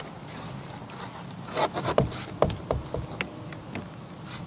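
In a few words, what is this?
trolling motor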